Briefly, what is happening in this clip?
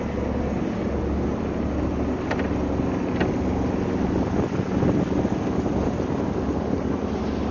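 Sailboat's Yanmar inboard diesel running steadily while motoring, with water rushing along the hull and a few light clicks.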